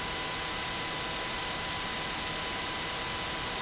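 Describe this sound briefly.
Steady electrical hiss of recording noise with a faint high-pitched steady whine mixed in, unchanging throughout, with no ticks or other events.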